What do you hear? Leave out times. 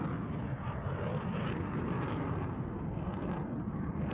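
Jet noise from military fighter aircraft flying overhead: a loud, steady, rushing rumble that stays strong throughout.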